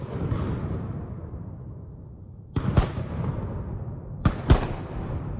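Shotgun fire at passing ducks: a single shot, then two quick pairs of shots about a fifth of a second apart, as if two guns are firing almost together. Each blast rolls away in a long fading echo through the trees.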